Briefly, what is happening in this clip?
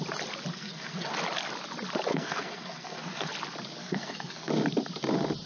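Double-bladed kayak paddle strokes.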